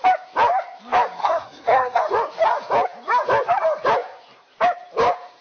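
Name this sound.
dog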